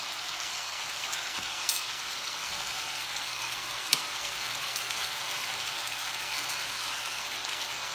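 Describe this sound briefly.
Pieces of marinated beef frying in olive oil in a stainless steel skillet: a steady sizzling hiss with a few sharp clicks.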